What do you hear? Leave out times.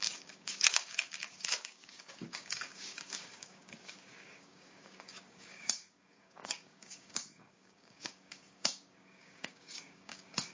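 A foil Magic.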